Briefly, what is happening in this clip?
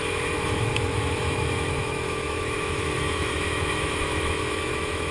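Go-kart engine running at speed, its note rising and falling gently as the kart accelerates and eases off through the corners, with low wind rumble on the microphone.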